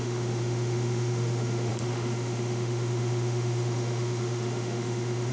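Steady low hum with a faint hiss: room tone. There is one faint click about one and a half seconds in.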